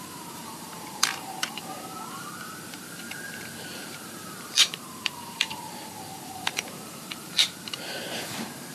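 Sharp snaps and clicks from shooting a Snapshot rubber band gun: two loud snaps about three seconds apart among softer clicks. A siren wails faintly in the background, rising and falling slowly.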